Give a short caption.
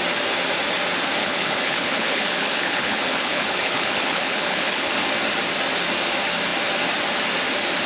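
CNC milling machine contour-milling a copper electrode with small carbide end mills: a steady, even hiss that carries most of its energy high up and does not change.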